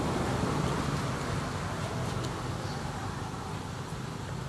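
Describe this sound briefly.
A motor vehicle passing nearby.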